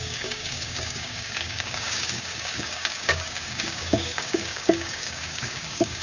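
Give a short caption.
Freshly added chopped onions sizzling in hot oil in a non-stick pan, stirred with a wooden spatula.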